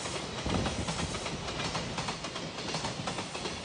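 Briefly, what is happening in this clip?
Electric-hauled container freight train rolling past close by, its flat wagons loaded with JRF containers and their wheels clattering over the rail joints.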